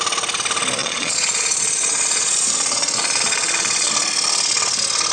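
Scroll saw with a fine blade running steadily while cutting a wooden jigsaw puzzle board with a paper overlay.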